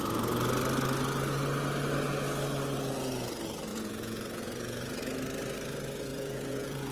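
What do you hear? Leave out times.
Walk-behind lawn mower engine running steadily while mowing grass, its pitch wavering slightly as the load changes.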